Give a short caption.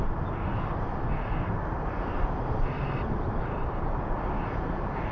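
Airbus A320-214's CFM56 jet engines at climb thrust after takeoff: a steady, broad rumble heard from behind the departing airliner.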